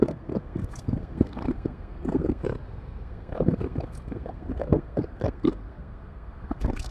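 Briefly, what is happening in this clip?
Creature voices speaking an alien language in short, broken phrases with sharp clicks: a human voice turned into monster speech in real time by the Dehumaniser voice processor.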